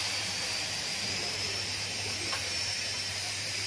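Drum coffee roaster running: a steady rushing of its fans with a low motor hum and a thin high whine, as roasted beans are dumped from the drum into the stirring cooling tray.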